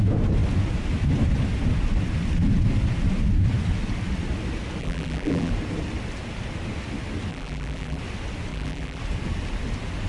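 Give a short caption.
Heavy rain hissing steadily.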